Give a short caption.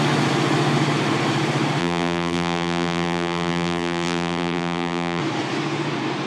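Norfolk Southern SD40E pusher locomotives working at full throttle as they pass, shoving a loaded coal train up a steep grade.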